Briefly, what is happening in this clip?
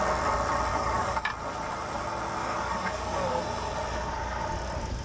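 Crab boat's hydraulic pot hauler pulling a crab pot's line up over the drone of the boat's engine.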